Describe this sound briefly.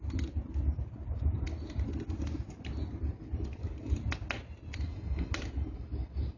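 Wood sticks burning in a rocket stove's feed chamber, crackling with irregular sharp pops, over a low steady rumble.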